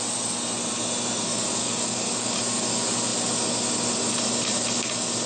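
Ultrasonic cleaner running with a carburetor in its bath: a steady hiss over a low hum. This is the carburetor being cleaned to clear a clogged jet.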